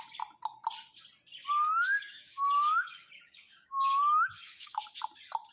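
Indian ringneck parakeet calling: a quick run of short chirps, then three rising whistled calls with a harsh edge, then a few more short chirps near the end.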